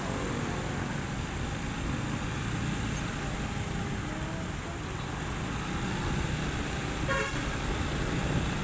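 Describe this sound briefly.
Steady engine hum and tyre noise of a motorcycle or scooter riding through slow, dense traffic on a wet road, with the surrounding cars and scooters running close by and a horn sounding now and then.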